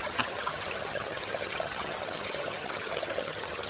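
Running water: a small stream or meltwater trickle, babbling steadily. A couple of light clicks sound in the first half second.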